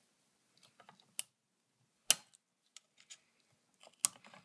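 A knife tip clicking and scraping against the wrist-pin circlip in a chainsaw piston while prying at it: three sharp metallic clicks, the loudest about halfway through, with faint ticks between. The circlip does not budge.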